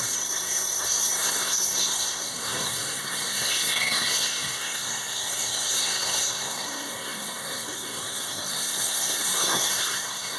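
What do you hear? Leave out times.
Freight train cars rolling past close by, with a steady high-pitched squeal from the steel wheels on the rail.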